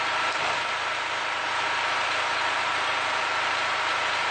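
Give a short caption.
Multipro GG 3900 portable generator's engine running steadily.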